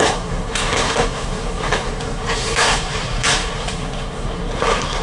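A DVD box set's packaging being handled and turned over: about five short taps and rustles at irregular intervals, with a faint steady low hum underneath.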